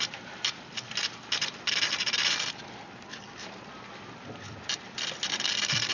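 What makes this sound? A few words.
spray can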